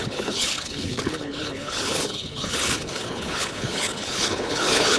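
Radio-controlled monster truck driving on loose dirt, its tyres churning and spraying dirt in repeated surges as the throttle is worked.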